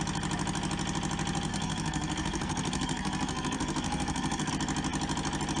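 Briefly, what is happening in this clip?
Diesel engine of a Toyota SDK4 skid steer running steadily at idle.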